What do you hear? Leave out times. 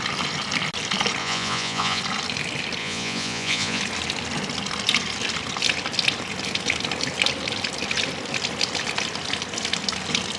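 Water running steadily from a handheld shower sprayer and splashing onto hair at a shampoo basin, with scattered small clicks and taps.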